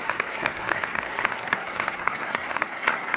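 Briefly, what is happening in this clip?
Audience applauding: many hands clapping together, starting suddenly and holding steady.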